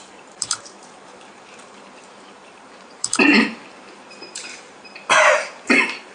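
Men eating chicken coated in Carolina Reaper chili make a few sharp mouth clicks, then three short coughs, one about two and a half seconds in and two near the end, as the chili's heat hits.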